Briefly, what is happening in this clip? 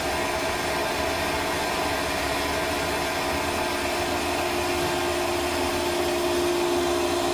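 Hydroelectric turbine-generator running at speed during startup: a loud, steady mechanical whine made of many steady tones over a deeper hum.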